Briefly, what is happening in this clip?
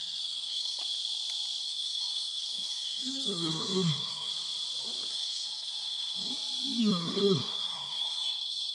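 Male lion's territorial roar.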